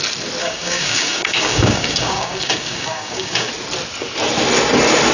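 A spatula stirring and scraping scrambled eggs in a frying pan on an electric stove, with scattered light clicks and knocks, the sharpest about a second in, and a faint hiss of the eggs cooking near the end.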